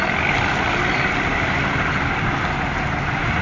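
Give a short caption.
Ship's engines running with a steady low hum, under wind and water noise.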